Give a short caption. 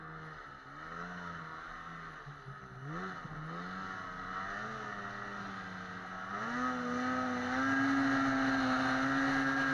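2017 Ski-Doo 800R snowmobile's two-stroke twin engine heard from the rider's seat, its pitch rising and falling with repeated short throttle blips.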